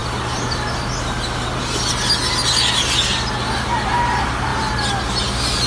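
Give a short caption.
Birds calling in several bursts.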